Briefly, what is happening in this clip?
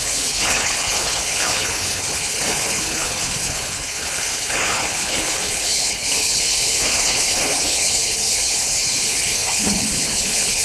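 A steady hissing noise.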